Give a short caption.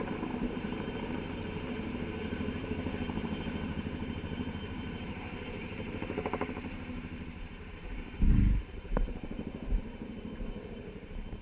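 Helicopter rotor beating steadily overhead, a fast even pulsing that hangs in the air while it holds a log for placement.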